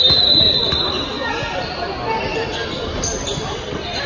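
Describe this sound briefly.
Basketball game in a large gym: the ball bouncing on the hardwood court and players moving about, over voices from players and spectators, with a few short high-pitched tones.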